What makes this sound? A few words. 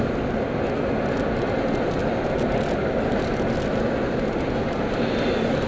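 car interior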